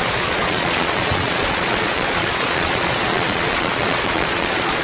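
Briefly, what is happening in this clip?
Steady rushing of a small, rocky mountain brook running high with rain and snowmelt, an even hiss of water over stones.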